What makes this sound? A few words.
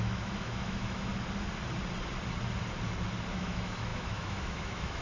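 motorcycle engine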